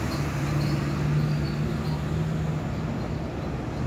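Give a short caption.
Heavy cargo truck driving past.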